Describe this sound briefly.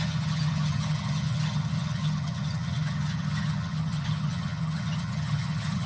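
Tractor engine running steadily at a constant working speed, pulling a mounted seed drill through tilled soil.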